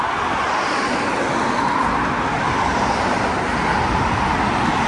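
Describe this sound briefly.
Steady road-traffic noise from cars, an even rushing sound with a low rumble that holds level throughout, with no single car standing out.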